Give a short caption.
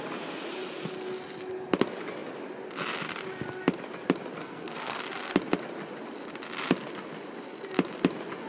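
Aerial fireworks bursting in a display.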